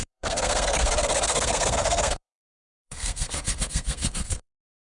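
Pencil sketching on paper: one long scratchy drawing stroke lasting about two seconds, a short pause, then a second and a half of quick back-and-forth hatching strokes, and fainter scratching near the end.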